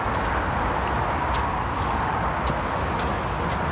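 Steady drone of traffic on a nearby highway, with a few light footsteps crunching on a dry dirt path.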